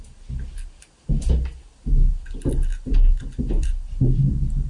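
Irregular light clicks and soft knocks as small brass lock pins and springs are handled and set down in a plastic pinning tray.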